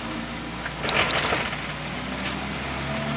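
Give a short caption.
Volkswagen Voyage's AP four-cylinder engine running at low revs, heard from inside the cabin as the car rolls slowly, with a low steady hum.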